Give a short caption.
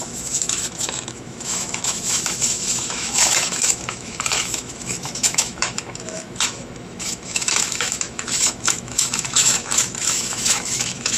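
Thin origami paper rustling and crinkling as it is folded and creased by hand, in frequent short crackles.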